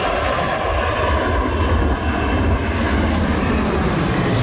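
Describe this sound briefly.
Airbus A330's twin jet engines at takeoff thrust as the airliner climbs out overhead. A loud jet roar carries a whine that slowly falls in pitch.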